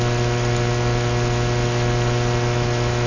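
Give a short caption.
Steady electrical hum with a buzz of evenly spaced overtones.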